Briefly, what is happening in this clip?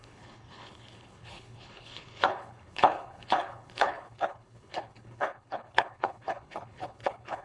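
Kitchen knife chopping green onion on a wooden cutting board.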